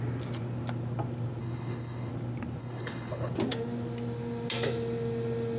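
Glow plug solenoid on a 7.3L Powerstroke diesel clicking in once, sharply, as the key is switched on, showing the solenoid is working. A steady hum starts just before the click, and a few faint ticks come earlier.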